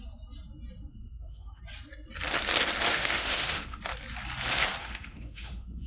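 Paper sandwich wrapper crinkling and rustling as it is handled, in two close stretches from a couple of seconds in until near the end.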